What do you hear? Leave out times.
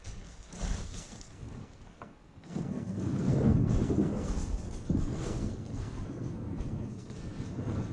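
Plastic sit-on-top kayak hull grinding and scraping over beach pebbles as it is pushed down into the sea, in several loud rough spells.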